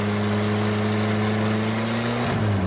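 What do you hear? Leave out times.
GAZ-69 off-roader's engine running hard under load as it climbs, its revs sagging and picking back up several times.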